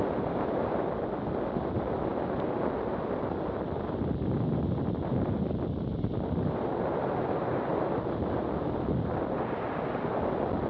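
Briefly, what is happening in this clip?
Wind noise buffeting the microphone of a camera on a BMW F800GS motorcycle riding at road speed.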